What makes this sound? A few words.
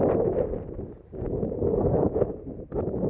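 microphone wind noise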